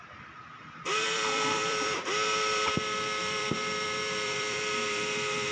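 Pulse-jet thermal fogging machine firing up about half a second in and running with a loud steady pitched drone, briefly faltering once, then cutting off near the end. Flame shoots from its exhaust barrel, which the operators take for a sign that the fogger is broken.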